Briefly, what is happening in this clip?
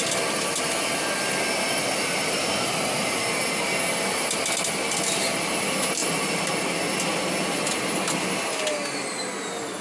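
Small aircraft's engine and propeller running steadily in the cockpit, heard with scattered sharp clicks.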